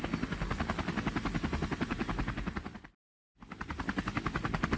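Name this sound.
helicopter rotor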